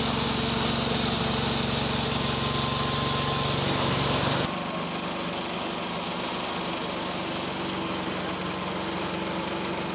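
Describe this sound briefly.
Small petrol engine running steadily at speed, driving a KD 550 HM mini rice mill while rice is milled and pours from its chute.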